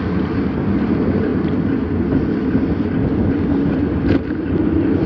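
Steady low rush of wind buffeting a bike-mounted camera's microphone as a mountain bike rolls along asphalt, mixed with tyre noise on the road. A brief click about four seconds in.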